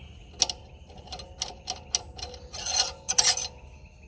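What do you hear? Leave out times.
Hand tools clinking and clicking on metal while a generator is taken apart: a single knock early on.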